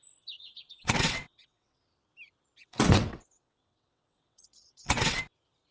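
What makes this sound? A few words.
toy trailer loading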